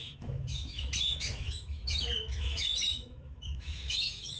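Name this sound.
lovebird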